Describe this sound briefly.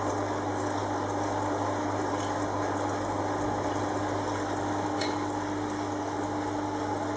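Aquarium filter running: steady bubbling and trickling water over a constant low electrical hum from the pump.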